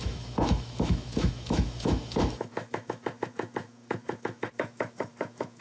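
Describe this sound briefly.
Chef's knife slicing thin egg omelette on a plastic cutting board: a few uneven strokes.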